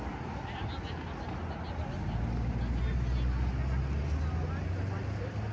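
A motor vehicle drives past close by, its low engine rumble building about halfway through, then easing near the end. Passers-by are talking underneath it.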